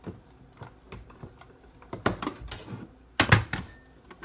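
Scattered clicks and knocks of things being handled on a kitchen counter, with a few in quick succession about two seconds in and a louder thud about three and a half seconds in.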